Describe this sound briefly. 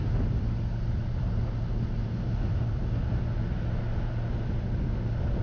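Kawasaki ZX-10R's inline-four engine running at a steady cruise.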